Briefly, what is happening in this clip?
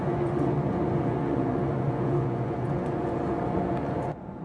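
A JR Kyushu 415 series electric train standing at the platform, its onboard equipment humming steadily with a few constant tones.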